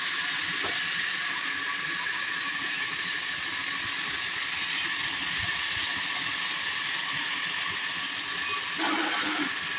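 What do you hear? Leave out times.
Sawmill band saw and log carriage running.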